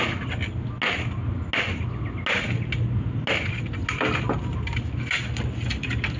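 A tool striking bamboo in sharp blows, about eight strikes roughly a second apart, two in quick succession around the middle.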